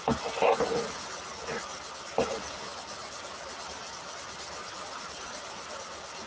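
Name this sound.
hair iron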